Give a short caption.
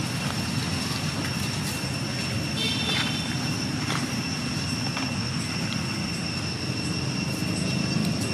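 Steady outdoor low rumble with a constant thin high-pitched whine.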